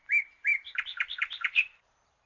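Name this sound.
bird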